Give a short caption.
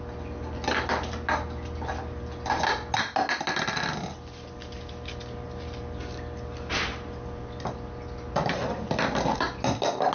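Small plastic cups clattering and skittering on a hardwood floor as an African grey parrot picks them up, drops them and knocks them about, in about six bursts of rattling knocks with pauses between.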